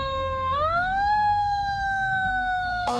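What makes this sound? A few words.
siren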